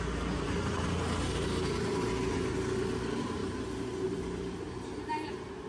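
A motor vehicle passing: a rumbling road noise that swells to a peak about one and a half seconds in, then fades away.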